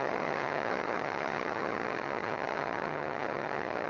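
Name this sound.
wind noise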